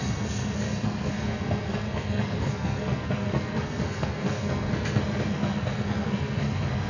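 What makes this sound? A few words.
freight train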